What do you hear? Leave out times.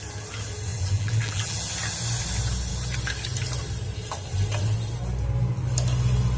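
Milk poured in a steady stream into a steel pot of boiling water, a liquid splashing and filling sound over a low steady hum.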